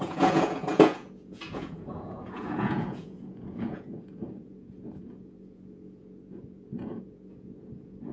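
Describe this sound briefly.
Scattered light clicks and taps of pie-crust edging: a fork and fingers pressing the dough rim down onto a pie dish.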